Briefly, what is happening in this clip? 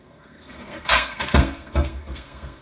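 A kitchen cupboard being opened and shut while a plate is fetched: a few faint clicks.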